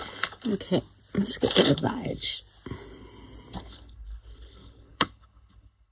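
Paper and thin card rustling as a collaged tag is handled and folded by hand. There is a single sharp tap about five seconds in, as a plastic scoring ruler is set down on it.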